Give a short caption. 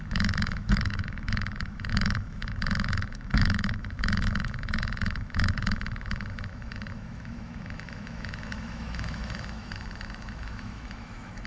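Bicycle rolling over pavement and sidewalk concrete: a steady low rumble of tyres and wind, with a dense run of rattling clicks through most of the stretch as it goes over rough slabs and joints, easing off later.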